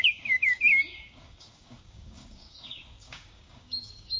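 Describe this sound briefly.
Male Baltimore oriole singing.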